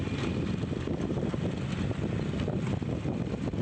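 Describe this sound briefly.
Motorcycle riding over a rough, rocky road: a steady, loud rumble of engine and road noise.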